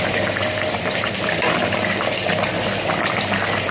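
Potato and pea curry simmering in a metal pan, a faint steady bubbling, with a couple of light clicks as a steel spatula touches the pan.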